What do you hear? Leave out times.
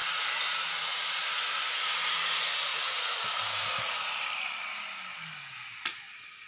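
Angle grinder running at full speed.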